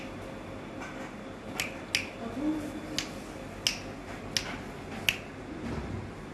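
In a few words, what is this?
clicks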